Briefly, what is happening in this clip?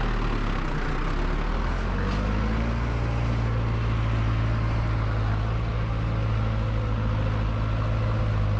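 Mahindra Novo 605 4x4 tractor's diesel engine running as the tractor drives over loose dirt.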